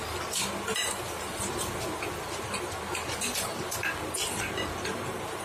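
Chopsticks and a metal spoon clicking against a ceramic plate while fried instant noodles and a fried egg are picked up: about half a dozen sharp, irregular clicks, the loudest about a second in.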